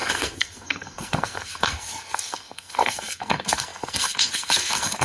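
Paper sticker sheets being handled over magazine pages: faint, irregular rustling with small taps and crinkles.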